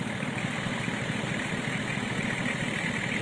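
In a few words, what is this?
car engine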